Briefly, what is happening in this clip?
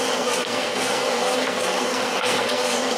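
1968 Kenmore top-load washer agitating a load of clothes: water churning and sloshing in the tub over the steady hum of the motor and agitator drive.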